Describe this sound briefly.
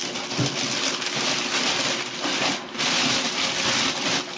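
Plastic packaging crinkling and rustling in handfuls as it is pulled and stripped off a boxed power amplifier.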